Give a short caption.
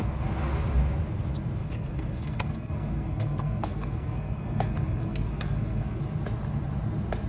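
Small clicks and taps of a plastic dispenser and bottle being handled on a kitchen counter, over a steady low rumble.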